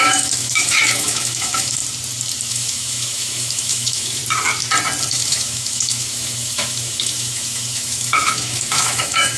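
Onion bits frying in hot bacon fat in a small cast-iron skillet, while a metal slotted spoon scrapes and clinks against the pan as they are scooped out. The clinks are loudest about half a second in and come again around the middle and near the end.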